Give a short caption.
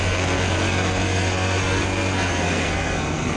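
Dirt bike engine running while riding on a dirt track, its note shifting with the throttle.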